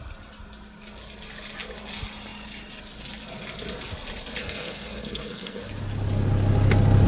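Water splashing and spilling as an African elephant squirts a trunkful into its mouth, with many small drips and spatters. About five and a half seconds in, a steady low hum comes in and grows louder.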